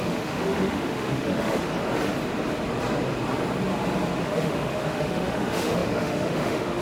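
New York City subway train moving past the platform: a steady rumble of wheels on rail, with a couple of sharp clicks about five and a half and six and a half seconds in.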